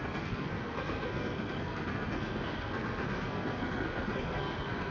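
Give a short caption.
Empty open-top hopper cars of a freight train rolling past: a steady, continuous noise of steel wheels running on the rails.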